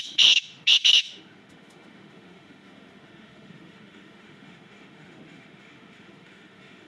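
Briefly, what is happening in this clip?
Young black francolin calling.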